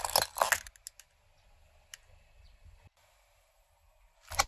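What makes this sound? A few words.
plastic crushing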